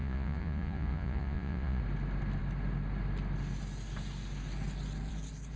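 Fire engine's engine running steadily beside the burning minivan. About two-thirds of the way in, a hiss comes in as the hose stream hits the fire and turns it to steam.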